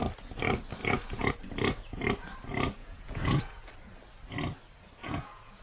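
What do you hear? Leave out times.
Pregnant gilt grunting repeatedly.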